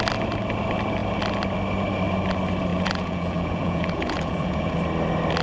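A road vehicle's engine running at a steady cruising pace, with road and wind noise and scattered sharp clicks; the engine note dips slightly about four seconds in.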